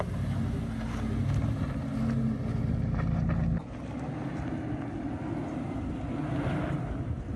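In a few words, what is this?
truck engine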